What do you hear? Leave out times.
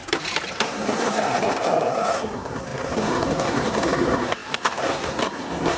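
Skateboard wheels rolling over rough pavement.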